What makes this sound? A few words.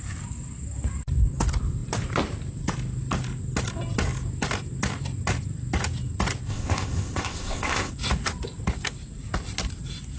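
knocking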